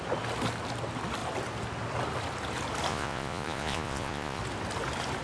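Shallow river water rushing and lapping close by: a steady wash with a few faint splashes, and wind on the microphone.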